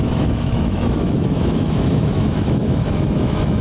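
Motorcycle engine running steadily while riding along the road, mixed with wind noise on the microphone.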